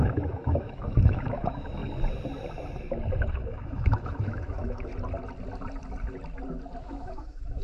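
Muffled underwater sound recorded by a GoPro in its housing: low rumbling and bubbling from a diver's scuba regulator, with several louder surges. It cuts off abruptly near the end.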